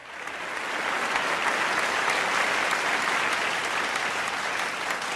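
A large audience applauding: dense, steady clapping that swells up quickly at the start and eases off a little toward the end.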